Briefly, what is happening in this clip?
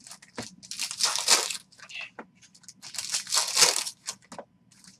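Foil trading-card pack wrappers being torn open and crinkled by hand.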